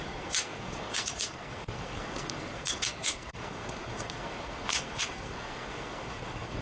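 Sharp plastic clicks and snaps as a DJI Osmo Action 3 action camera in its frame is handled and its magnetic quick-release mount fitted, about nine clicks coming in small groups of one to three.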